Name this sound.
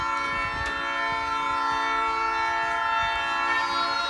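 train horn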